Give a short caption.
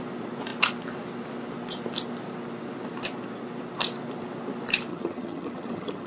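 Close-miked eating: a person chewing and biting fast food, with sharp, wet mouth clicks at irregular intervals over a faint steady hum.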